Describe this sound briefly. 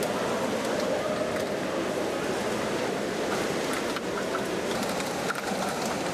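Heavy downpour of large raindrops, a steady rush of rain dotted with many sharp ticks of drops striking.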